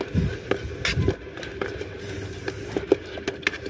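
A metal spoon stirring milk tea in a stainless steel electric kettle, clinking irregularly against the steel walls, with a couple of dull bumps in the first half. Under it is a steady hiss as the tea heats toward the boil.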